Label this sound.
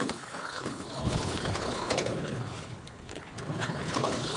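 skateboard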